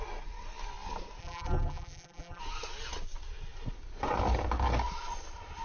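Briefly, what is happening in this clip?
Micro-scale RC rock crawler (Axial SCX24 Jeep Gladiator) crawling over a rock course: its small electric drivetrain is running while the tires scrape and grind on the rocks. A few sharper knocks come as it climbs and drops.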